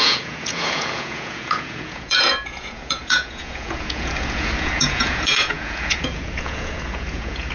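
Cutlery clinking against dinner plates during a meal: a handful of separate clinks and knocks, the loudest about two and five seconds in.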